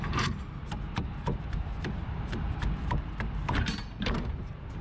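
Rear swing door of a semi trailer being unlatched and opened: the lock-rod handle and cam latches clank and knock about a dozen times, with a quick cluster of clanks about four seconds in, over a steady low rumble.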